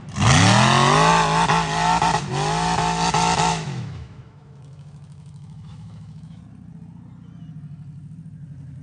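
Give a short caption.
Off-road racing buggy's engine revving hard in repeated bursts, the pitch rising and falling with each throttle blip.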